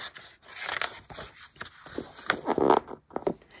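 Paper rustling and scraping as a picture book's page is turned by hand, in several uneven swishes with a few small clicks.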